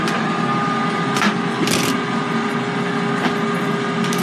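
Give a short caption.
Air fryer running with a steady fan hum, with a few sharp clicks and knocks from metal kitchen tongs being handled.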